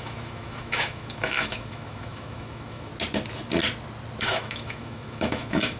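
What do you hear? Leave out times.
Small neodymium magnet balls clicking and clacking as slabs of them are set down and snap onto a stack.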